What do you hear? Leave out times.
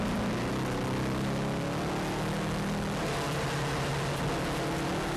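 VW Beetle rally car's engine under hard load, heard from inside the car on a gravel road.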